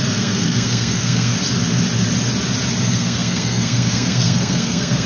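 Steady mechanical hum with an even hiss over it, unchanging throughout, like a running motor or fan.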